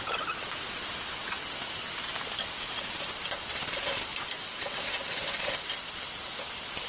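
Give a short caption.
Hand socket wrench ratcheting and clinking on the lug nuts of a 1950 International Harvester L-120's rear wheel as they are loosened by hand.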